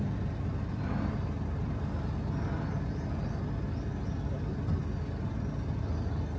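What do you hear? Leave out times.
Steady low mechanical hum, with faint short rustles and taps here and there.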